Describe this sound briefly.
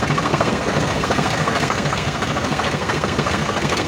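Tractor diesel engine running steadily, heard close up with a dense, even chugging. It starts abruptly just after the opening and keeps a constant level throughout.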